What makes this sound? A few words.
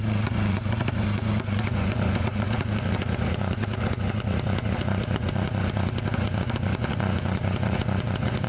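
motorcycle engine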